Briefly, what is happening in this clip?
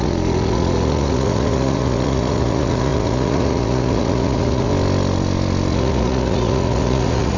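Small motorcycle engine running while riding.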